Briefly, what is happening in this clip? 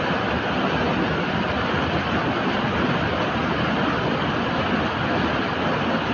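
Swollen, fast floodwater after heavy rain rushing and churning through a narrow channel: a loud, steady rushing noise.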